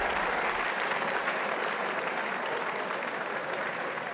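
Large audience applauding, the clapping slowly dying away.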